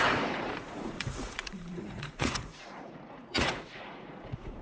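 Three shotgun blasts at a duck, each echoing across the water: one at the very start, another about two and a half seconds in, and the loudest about three and a half seconds in.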